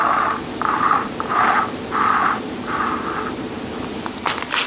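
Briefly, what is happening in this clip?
Five soft, evenly spaced swishes.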